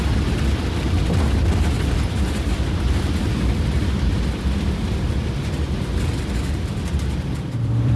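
Detroit Diesel 8V92TA two-stroke V8 turbo diesel, freshly fitted with four new pistons and liners, running under way, heard from inside the bus cab with road rumble. Near the end the rumble drops away and a steady low hum takes over.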